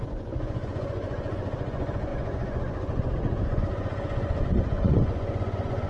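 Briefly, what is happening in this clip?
Motorcycle engine running steadily as the bike is ridden along.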